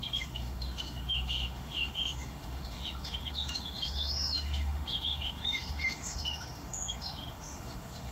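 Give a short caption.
Several birds chirping and trilling continuously in a dense chorus of short, high calls, over a faint low hum.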